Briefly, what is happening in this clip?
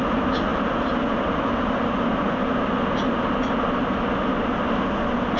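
Sapporo Municipal Subway Tozai Line rubber-tyred train running through the tunnel, heard from inside the car: a steady rumble of tyres on the guideway with a faint motor whine. A few light clicks come late on.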